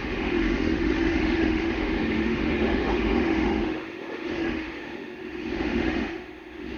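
A motor vehicle engine runs steadily for about four seconds, then fades and swells twice as it moves off.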